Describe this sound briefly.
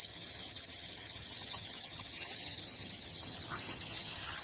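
Insects shrilling outdoors: a steady, high-pitched drone.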